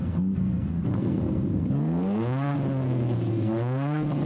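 BMW M4 Competition's twin-turbo straight-six running through a new Remus sport exhaust, with a rough, loud note. Twice the engine climbs quickly in pitch, then falls back to a steady lower note.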